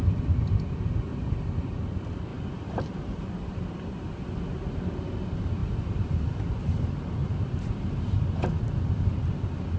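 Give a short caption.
Car driving slowly along town streets.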